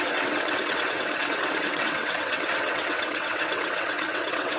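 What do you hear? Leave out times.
Sewing machine stitching at a steady fast speed during free-motion embroidery, filling petal shapes with thread.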